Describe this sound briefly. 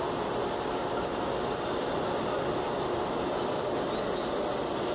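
CPTM electric commuter train running at a station platform: a steady rumble with a faint hum held at a few pitches.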